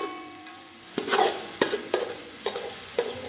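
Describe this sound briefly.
Sliced onions frying in oil in an aluminium pot, stirred with a slotted steel spoon.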